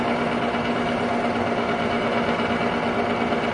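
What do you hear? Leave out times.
Technicolor 810 8mm film-loop projector running: a continuous mechanical whir of its motor and film transport, with several steady tones and no change in level.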